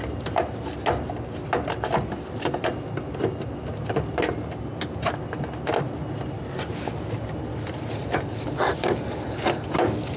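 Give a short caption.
Irregular light clicks and knocks of a new aluminium-housed starter motor being worked down by gloved hands into a Toyota Camry's cramped engine bay, bumping against the block and surrounding hoses and brackets as it is tilted into place.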